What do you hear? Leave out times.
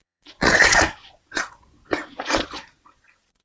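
Close, loud crunching and chewing of raw purple sugarcane.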